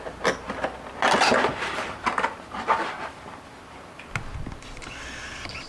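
Packaging being handled: a cardboard box and a cord pack scraped and knocked as the pack is pulled out. Irregular clicks and short rustling scrapes, the loudest about a second in.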